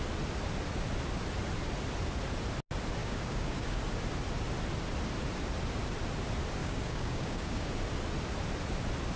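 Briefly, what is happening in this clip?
Pink noise test signal: a steady, even hiss across all pitches.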